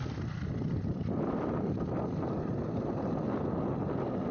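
Steady, loud wind rush over a phone microphone on a moving motorbike, with the bike's engine and road rumble underneath.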